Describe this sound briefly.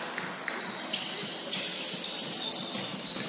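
Basketball game on a hardwood gym floor: a basketball bouncing and sneakers squeaking in short high squeaks as players move.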